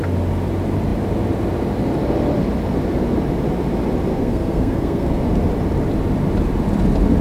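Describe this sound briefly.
Car engine and road noise heard from inside a moving car.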